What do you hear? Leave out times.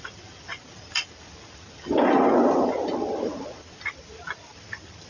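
Close-miked mukbang eating sounds: sharp wet clicks and smacks of a mouth chewing.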